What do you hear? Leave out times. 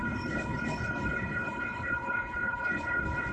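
Level crossing warning bell ringing steadily over the low rumble of coal wagons rolling past.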